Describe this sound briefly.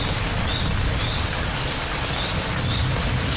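Steady rain hissing.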